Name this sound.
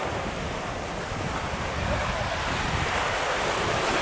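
sea waves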